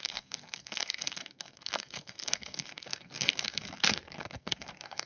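Foil booster-pack wrapper crinkling as it is torn open by hand and the trading cards pulled out, a dense run of irregular crackles.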